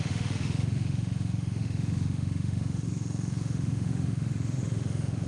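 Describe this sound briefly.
Small motorcycle engines running, first idling with a fast, even throb.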